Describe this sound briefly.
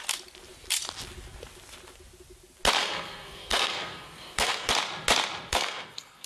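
Pistol gunfire: a quick string of about six shots, a few single shots spaced out.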